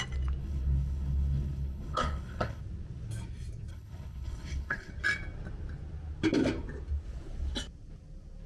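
Metal kitchenware clinking: a ladle knocking against a stainless-steel pot, about eight separate clinks and knocks, the sharpest about two seconds in. About six seconds in comes a heavier clatter as the pot's metal lid is set on.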